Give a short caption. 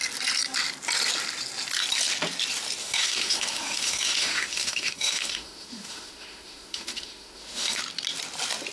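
Metal spoon stirring and tossing pickled crabs in their sauce in a bowl.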